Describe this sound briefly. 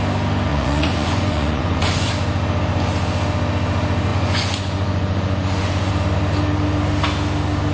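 Concrete pipe making machine running: a steady mechanical hum with several held low tones, broken several times by short sharp noises.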